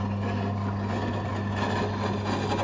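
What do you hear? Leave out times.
Tormek wet grinder's motor humming steadily as its water-cooled grindstone turns, with a woodturning gouge held in the sharpening jig rasping against the stone.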